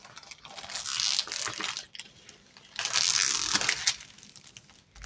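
Crinkling and rustling of the clear plastic film covering a diamond painting canvas as hands press and smooth it, in two louder spells about half a second in and about two and a half seconds in.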